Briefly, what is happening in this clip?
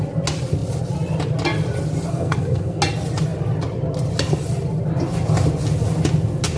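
Wooden slotted spatula stirring freshly popped popcorn in a large stainless steel pot: a dry rustling churn of popcorn with irregular sharp clicks and knocks, over a steady low hum.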